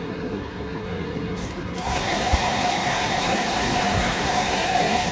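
Small battery-powered handheld vacuum cleaner, run on batteries wired in series, switching on about one and a half seconds in and running with an airy rush and a steady whine, then stopping shortly before the end.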